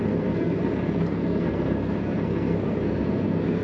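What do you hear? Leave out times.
Diesel engine of a Bobcat 773 skid-steer loader running steadily, heard from inside the cab, now that its fuel pickup problem has been fixed.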